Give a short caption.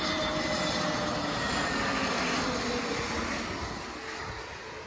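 British Airways Airbus A320neo jet on final approach passing low overhead.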